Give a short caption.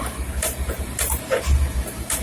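Small tactile push-buttons on the front panel of a Sony KV-M2180K CRT television being pressed repeatedly: about a dozen short, irregular clicks with dull low thumps under them. The buttons are being tested, and one of them responds only every other press.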